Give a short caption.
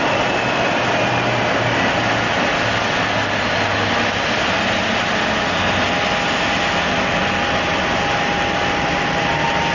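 Boeing 737-700's CFM56-7B jet engines running steadily at low power on the apron.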